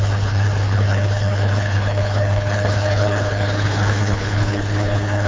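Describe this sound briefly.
Engine of a heavy-haulage rig carrying a wind turbine tower section, running steadily at low speed: a deep, even hum with a thin steady whine above it.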